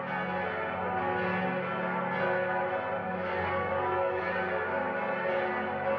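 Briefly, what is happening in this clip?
Eight large church bells of St. Ottilien Archabbey, tuned F♯, A, C♯, E, F♯, G♯, A and B, ringing together in full peal. Their strikes overlap into a dense, steady wash of bell tones. The ringing is the call to the conventual Mass on a high feast.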